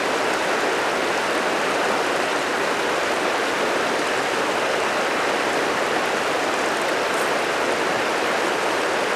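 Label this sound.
river water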